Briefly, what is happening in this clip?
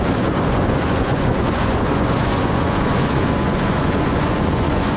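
Kawasaki Ninja ZX-10R inline-four sport bike cruising at steady speed, heard mostly as heavy wind rush on the microphone. The engine shows through as a faint tone that drifts slowly up and down in pitch.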